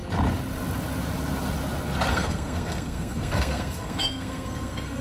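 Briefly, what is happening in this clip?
Amrep automated side-loader recycling truck idling while its hydraulic arm grabs, lifts and tips a recycling cart into the hopper.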